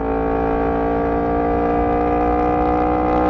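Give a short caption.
Yamaha MT-10's crossplane inline-four running through a decat exhaust, revs rising slowly in gear.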